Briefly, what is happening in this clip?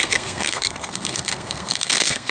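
Tent fabric rustling and crinkling as it is handled.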